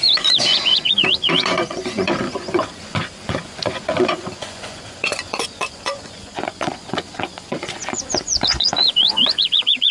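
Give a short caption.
A utensil stirring and beating a fruit mixture in a bowl.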